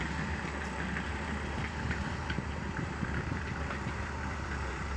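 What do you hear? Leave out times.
Diesel engine of a demolition excavator running steadily under load as its hydraulic grab breaks up a concrete building, with irregular rough clatter over a strong low engine hum.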